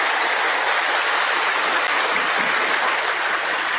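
A large seated crowd of members applauding, a steady even clatter of many hands clapping that holds without a break.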